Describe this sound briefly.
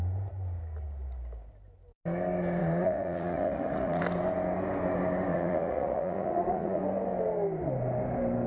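Lada Niva 4x4's engine running hard at high, steady revs while driving on snow.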